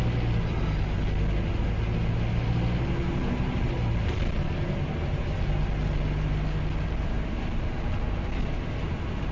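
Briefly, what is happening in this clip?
Loud, steady rumble of a city bus's engine and road noise heard inside the passenger cabin as the bus drives along.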